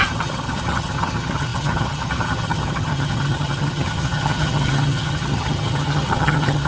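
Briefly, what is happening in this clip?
Pot of chicken soup with potatoes at a rolling boil, a steady bubbling with small pops, over a low hum.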